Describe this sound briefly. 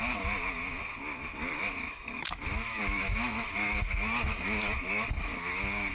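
KTM 125 EXC two-stroke enduro motorcycle engine revving up and down over and over, with sharp knocks now and then.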